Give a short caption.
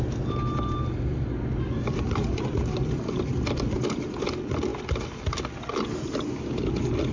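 Small metallic clicks and clinks of hand tools and contactor parts being handled while the wires are moved over one by one to a replacement contactor on a Frymaster fryer.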